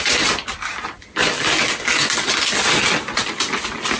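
Large plastic zip-seal freezer bag rustling and crinkling in irregular bursts as it is opened out and handled while frozen food portions are packed into it.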